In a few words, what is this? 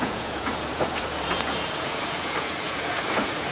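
excavator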